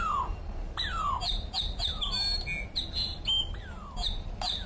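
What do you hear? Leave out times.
Recorded birdsong played by the pop-up sound book's bird button through its small speaker: a run of quick chirps that each slide downward.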